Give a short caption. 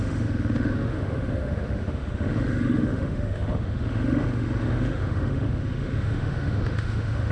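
Suzuki DR650's single-cylinder four-stroke engine running steadily while riding a dirt track, with scattered knocks and rattles over bumps.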